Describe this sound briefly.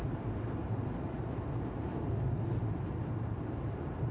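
Steady low rumble of road and engine noise inside a car's cabin cruising at motorway speed.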